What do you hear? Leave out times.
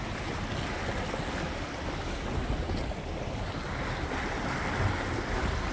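Ocean surf washing against a rocky seawall, swelling and easing, with wind buffeting the microphone.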